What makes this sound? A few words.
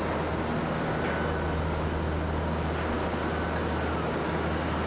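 machinery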